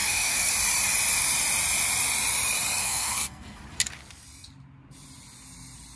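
Aerosol spray-paint can spraying onto a metal frame: one long, even hiss that cuts off suddenly after about three and a half seconds, followed about half a second later by a single sharp click.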